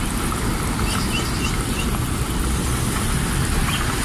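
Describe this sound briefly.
Pond fountain spraying and splashing as a steady rush.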